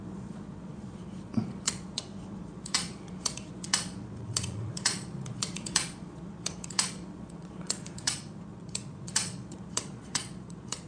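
Kizer Begleiter XL plunge-lock folding knife, running on ceramic caged pivot bearings, flipped open and dropped shut over and over: a string of sharp metal clicks, two or three a second, starting about a second in.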